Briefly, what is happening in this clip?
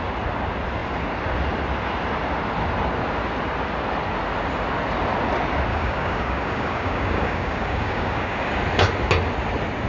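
Wind buffeting the microphone over a steady outdoor hum of city traffic.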